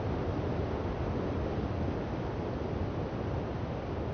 This is a recording of the beach near to Lancoyén. I used Sennheiser MS microphones (MKH8050 MKH30) and a Sound Devices 633.